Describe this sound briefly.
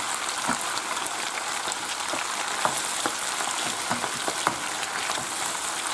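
Mixed seafood (prawns, squid, hake, mussels and monkfish) sizzling in a hot frying pan while it is stirred with a wooden spoon, a steady frying hiss broken by occasional sharp pops and clicks.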